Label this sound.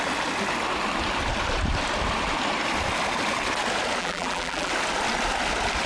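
stream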